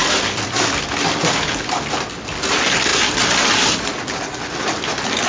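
Gift wrapping paper being torn and crinkled as presents are unwrapped, in a run of irregular rustling bursts, the longest and loudest about three seconds in.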